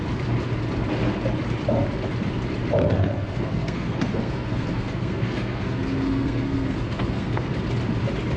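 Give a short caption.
Steady hum and whir of barn ventilation fans, with heifers moving through a wet concrete pen.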